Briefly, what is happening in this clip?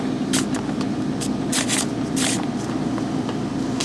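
Fingers rubbing wet acrylic gel medium across paper card stock.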